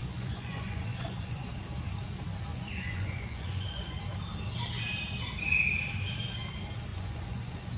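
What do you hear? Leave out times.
Steady high-pitched drone of insects in the trees, with scattered short chirps over it and a low rumble underneath.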